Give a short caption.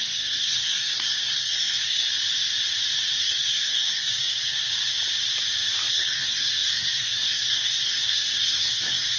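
A faint, steady, high-pitched chorus of insects droning without a break, with a few faint ticks scattered through it.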